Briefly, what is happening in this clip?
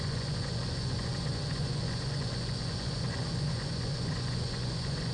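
Microlight aircraft's engine and propeller running steadily and loudly at an unchanging pitch, with a constant high whine over a rushing noise.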